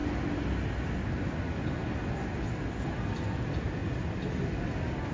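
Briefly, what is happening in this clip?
Steady outdoor city background noise: a low, even rumble like distant traffic.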